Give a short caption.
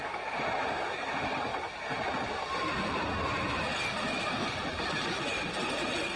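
A Network Rail yellow engineering train of hopper wagons passing close by at speed.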